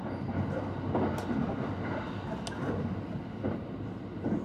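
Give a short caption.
Inside the passenger cabin of a Shirasagi limited express electric train running along: a steady rumble and hum, with frequent short clicks from the wheels over the rails.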